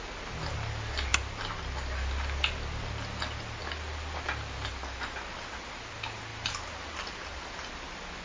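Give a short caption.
Close-miked chewing and wet mouth smacking on soft spicy meatballs and boneless chicken feet in thick sauce.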